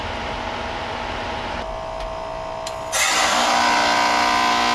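Heat pump outdoor unit running steadily, then about one and a half seconds in its upper hiss drops away with a click or two. About three seconds in comes a sudden loud rush as the unit switches into defrost mode, settling into a louder steady compressor hum with several fixed tones. This is the normal sound of a forced defrost cycle.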